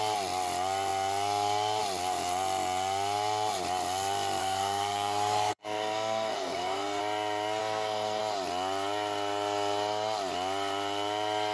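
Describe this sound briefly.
Stihl two-stroke chainsaw at full throttle cutting through a log.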